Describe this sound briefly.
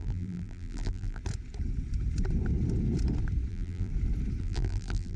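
YT Capra full-suspension mountain bike riding down rocky dirt singletrack: a continuous low rumble from the tyres rolling, with frequent sharp clicks and rattles as the bike hits rocks.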